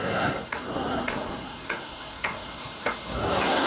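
Steady ticking, just under two ticks a second, with a soft rushing noise that swells near the end.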